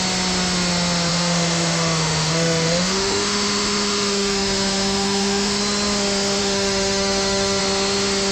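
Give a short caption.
Two-stroke petrol chainsaw revving up and cutting through a timber railway sleeper at full throttle.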